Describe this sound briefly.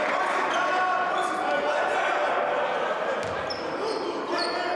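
Basketball game sounds in a large hall: the ball bouncing on the hardwood court with many short knocks, over a steady mix of crowd and player voices.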